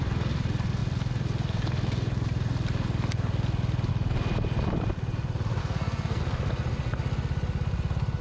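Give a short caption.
Motorcycle engine running steadily as it rides along, carrying several riders, with wind rushing over the microphone in gusts.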